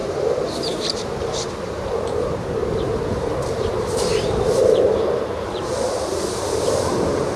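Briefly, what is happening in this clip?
Insects buzzing.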